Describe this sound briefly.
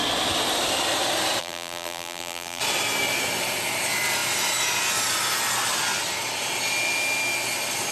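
Portable jobsite table saw ripping a long board lengthwise along the fence, the blade cutting steadily through the wood with small rises and dips in loudness as the board is pushed through.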